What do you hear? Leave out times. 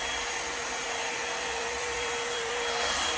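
Britânia hot-air brush dryer running steadily: a constant rush of air with a steady motor whine.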